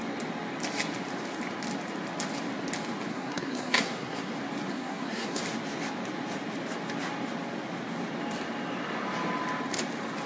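Steady hum and hiss of room ventilation in a surgical suite, with scattered small clicks and ticks from handling, the sharpest about three and a half seconds in.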